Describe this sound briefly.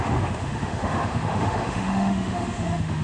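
Suzuki minibus engine pulling up a loose, dusty dirt climb with a steady low throb.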